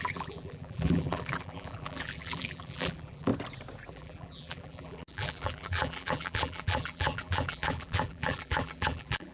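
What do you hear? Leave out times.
Water poured and splashing into bowls, with knocks of hands and dishes.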